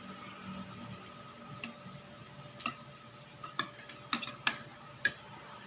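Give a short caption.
Tableware clicking at a meal.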